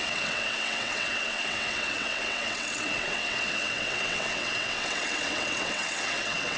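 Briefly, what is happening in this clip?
Electric hand mixer running steadily with a constant high whine as it beats chocolate cheesecake filling.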